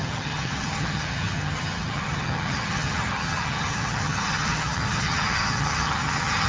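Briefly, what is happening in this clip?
Steady, loud hissing rush of smoke pouring out of Screening Obscurant Modules on an unmanned utility vehicle, over a low rumble.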